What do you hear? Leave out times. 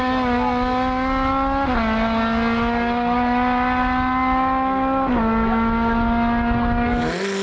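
Drag-race car engine accelerating hard at full throttle: its pitch climbs steadily and drops sharply at each of three upshifts.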